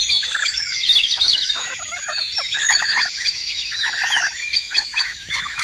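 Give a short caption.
A flock of birds chirping and chattering without pause.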